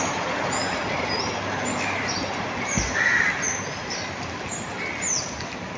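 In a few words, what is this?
crow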